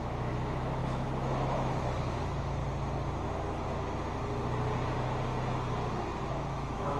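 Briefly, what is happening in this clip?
Propane forklift's engine running steadily, its low pitch rising and falling as it is driven.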